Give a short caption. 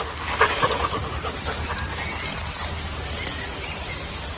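A dog panting, with rustling in long grass.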